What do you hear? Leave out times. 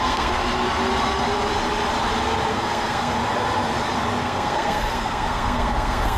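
London Underground S7 Stock District line train pulling away.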